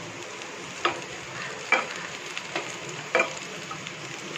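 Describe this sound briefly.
Colocasia (taro root) cubes frying in oil and ghee in a nonstick pan with a steady sizzle, while a metal slotted spatula stirs them and knocks sharply against the pan several times.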